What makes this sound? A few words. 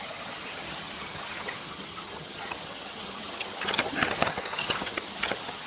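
footsteps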